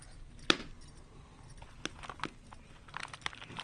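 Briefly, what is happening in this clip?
Bangles on a wrist clinking and jangling in short irregular clicks.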